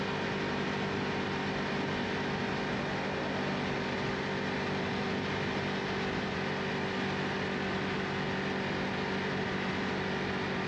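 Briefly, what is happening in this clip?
Ducati Multistrada V2S's V-twin engine running steadily while under way, its pitch holding level, with a constant rush of wind noise.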